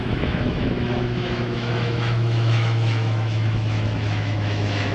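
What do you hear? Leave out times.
Twin-engine turboprop airliner flying low overhead.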